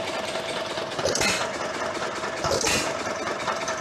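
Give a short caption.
John Deere 1-1/2 HP Model E hit-and-miss gas engine running on its own after restoration.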